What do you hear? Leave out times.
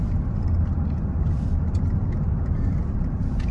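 Steady low rumble of engine and road noise heard from inside a moving vehicle's cab at driving speed.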